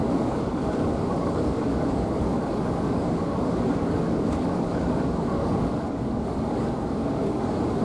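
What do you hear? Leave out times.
Steady drone of a Scania K360iB coach cruising at highway speed: engine and tyre noise heard inside the cabin.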